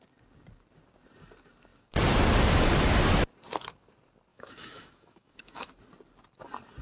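A loud burst of even static hiss, just over a second long, starting and stopping abruptly about one and a half seconds in. Around it, faint crunching and crackling of footsteps on dry grass.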